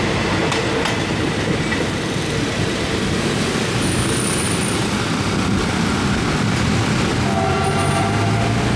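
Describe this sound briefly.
Philippine National Railways diesel multiple unit passing.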